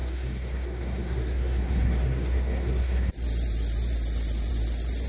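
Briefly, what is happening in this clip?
Truck-mounted water-well drilling rig running at a steady drone, with muddy water spraying around the drill pipe at the wellhead as the hole is flushed.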